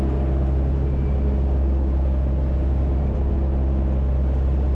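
Outrigger boat's engine running steadily underway, a loud, low, even drone.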